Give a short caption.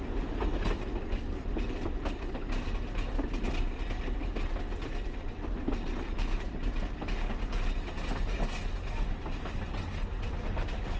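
Narrow-gauge Alishan Forest Railway train running, heard from on board: a steady low rumble with the wheels clicking over the rail joints.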